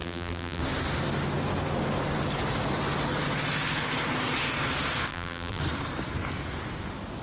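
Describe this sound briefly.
A car passing on a wet road.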